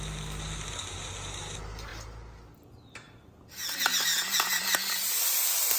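Shrimp frying on a hot griddle: a steady sizzling hiss with irregular crackling pops, starting about three and a half seconds in. Before it there is a low rumble with faint hiss.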